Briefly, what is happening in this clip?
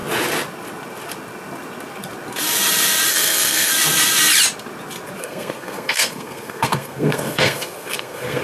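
Small cordless electric screwdriver driving screws into a laptop's chassis.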